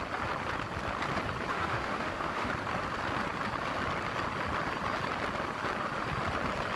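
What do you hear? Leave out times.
Steady wind rush and the drone of a single-cylinder 150cc Yamaha motorcycle engine cruising at highway speed, about 100 km/h and near 7,000 rpm.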